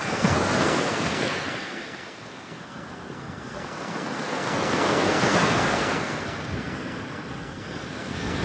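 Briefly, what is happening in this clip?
Ocean waves breaking one after another. Each wash of surf swells and fades, about eight surges in all.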